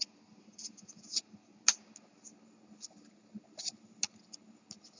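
Trading cards being handled and flipped through a stack: scattered soft clicks and snaps of card against card, with one sharper snap about two seconds in.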